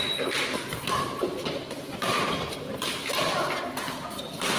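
Badminton rackets striking a shuttlecock in a singles rally: a string of sharp hits about a second apart, the loudest near the end, echoing in a large hall.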